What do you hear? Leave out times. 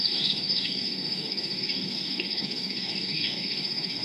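A steady high-pitched insect trill carries on throughout.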